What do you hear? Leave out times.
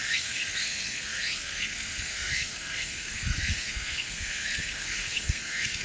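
Cicadas calling in a steady chorus.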